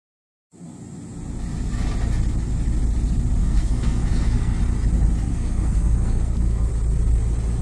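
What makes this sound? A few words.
ambient rumble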